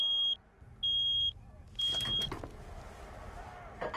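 Microwave oven beeping at the end of its cycle: three high, steady beeps about a second apart, each about half a second long, followed by a couple of sharp clicks.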